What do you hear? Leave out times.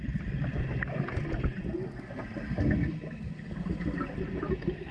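Scuba regulator exhaust bubbles heard underwater through the camera housing.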